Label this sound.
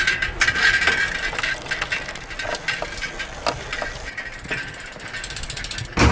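bicycle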